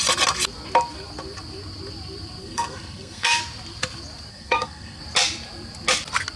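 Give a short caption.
Steady high-pitched drone of forest insects, crickets among them, under busy rapid clicking and scraping of handwork for most of the first two-thirds.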